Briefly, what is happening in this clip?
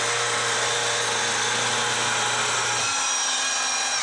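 Lefon Lite 4 tube saw's Metabo electric motor spinning its blade to cut through 2.5-inch stainless sanitary tubing.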